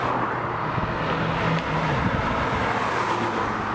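A modified car driving past at speed and pulling away down the street, its engine and tyre noise running at a fairly even level.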